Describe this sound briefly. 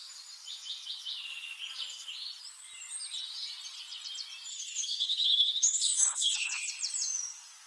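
A songbird singing long, high, rapidly trilled songs in three main bouts.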